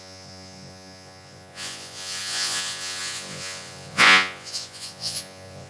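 Tissue paper rustling as a glass ampoule is wrapped in it, then one sharp loud crack as the ampoule's glass neck is snapped off, followed by a few small clicks.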